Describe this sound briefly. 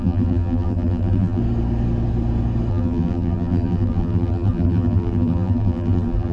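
Heavy truck's diesel engine droning steadily at highway cruising speed, with tyre and road noise, heard inside the cab.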